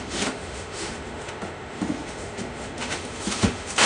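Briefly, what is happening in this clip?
Cardboard shipping box being opened by hand: light scratching and clicks as the taped top is worked open.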